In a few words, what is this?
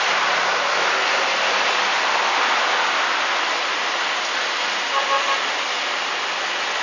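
traffic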